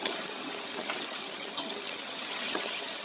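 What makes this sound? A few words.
frying food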